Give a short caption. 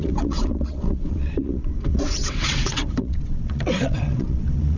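Steady low wind rumble on the microphone and water against a kayak hull, with scattered knocks and clatters from a fish and gear being handled on the plastic deck.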